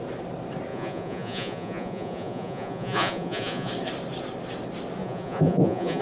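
Paper towel rubbing butter over the inside of a cast iron skillet: faint, irregular wiping strokes. A brief, louder low sound comes about five seconds in.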